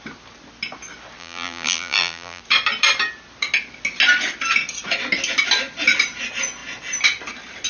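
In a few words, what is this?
cutlery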